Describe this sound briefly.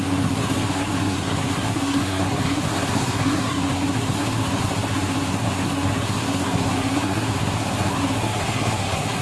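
Band sawmill's drive running steadily without load, a constant loud mechanical hum that does not change in pitch. The blade is not cutting while the log is being set on the carriage.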